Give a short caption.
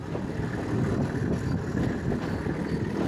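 A moving passenger train heard from an open coach door: a steady rumble of the wheels on the rails with dense clattering and knocking from the running gear.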